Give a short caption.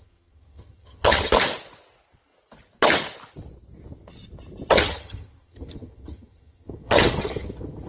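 Handgun shots fired at an IPSC practical-shooting stage: several sharp cracks at irregular spacing, some in quick pairs and some single, each with a short echo.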